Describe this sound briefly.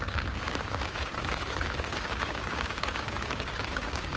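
Steady rain pattering on a tent's fabric roof, heard from inside the tent as a continuous patter of many small drops.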